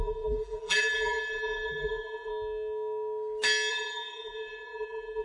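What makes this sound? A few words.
bell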